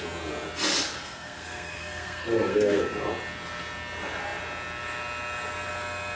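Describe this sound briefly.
Corded electric hair clippers running with a steady buzz as they are worked through hair. Short murmurs of voice come over the top now and then.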